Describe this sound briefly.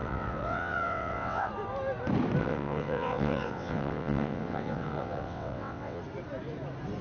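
A fireworks salute with shells bursting overhead in a long run of bangs, and the voices of a crowd of onlookers heard among them, loudest in a few drawn-out shouts.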